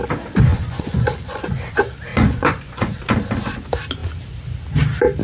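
Wooden rolling pin and kitchen knife knocking and scraping on a wooden pastry board while thin spring-roll wrappers are rolled out and trimmed: a run of irregular light knocks and clicks, the loudest about five seconds in.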